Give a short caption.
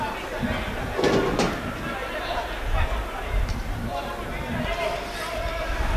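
Football pitch-side sound: distant shouting voices of players and fans.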